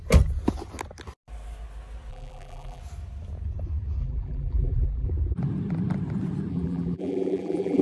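Car cabin noise while driving: a steady low rumble of engine and road that grows louder from about three seconds in. A few sharp knocks sound in the first second.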